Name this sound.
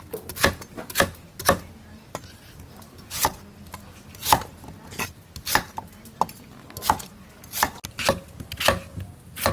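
knife chopping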